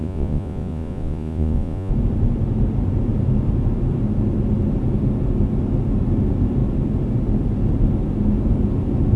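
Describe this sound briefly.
Steady low rumble of a car driving at highway speed, heard from inside the cabin.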